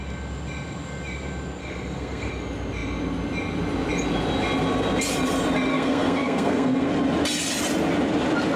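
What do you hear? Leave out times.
Diesel freight locomotive approaching and growing louder, its engine drone under a grade-crossing bell ringing steadily.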